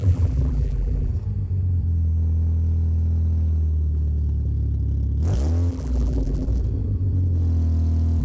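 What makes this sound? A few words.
car exhaust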